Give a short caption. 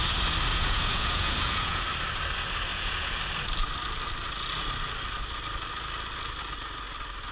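Trail motorcycle being ridden over sand, its engine running steadily with a deep wind rumble on the on-board microphone.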